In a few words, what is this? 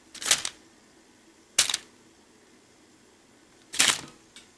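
clicks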